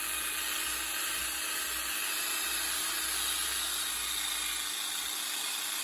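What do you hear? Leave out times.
Power drill spinning a wire wheel against a rusty, plated steel bicycle rim, scrubbing the rust off.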